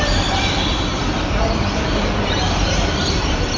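Outdoor ambience: birds chirping faintly over a steady low rumble and hiss.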